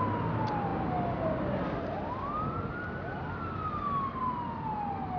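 A siren wailing: its pitch sweeps up quickly, then slides slowly down, cycling about every three seconds.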